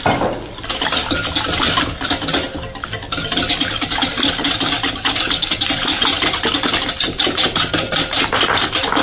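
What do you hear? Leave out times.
Wire whisk beating a thin, milky batter of egg and milk in a glass bowl.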